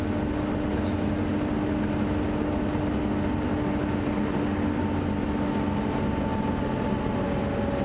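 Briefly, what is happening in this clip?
Volvo B7TL double-decker bus heard from inside while moving: a steady loud whine from its cooling fan over the engine running.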